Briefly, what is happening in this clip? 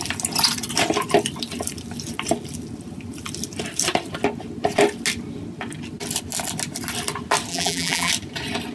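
Hands kneading and squeezing a large lump of mixed slime in a plastic bowl.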